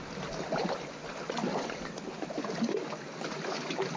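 Small waves lapping against the rocks and a paddle board floating beside them, with irregular soft slaps and knocks, one a little louder about three seconds in.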